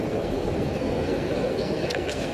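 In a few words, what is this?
wind noise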